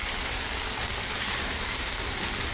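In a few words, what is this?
frying eggs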